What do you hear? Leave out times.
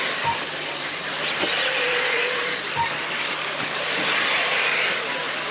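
Electric off-road RC cars with brushless motors racing on a dirt track: a steady hiss of motors and tyres that swells and fades as the cars pass.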